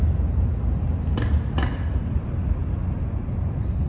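Steady low outdoor rumble of a street at night, with a sharp click at the start and two softer clicks about one and a half seconds in.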